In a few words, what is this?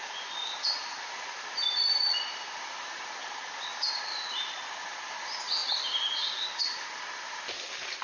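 stream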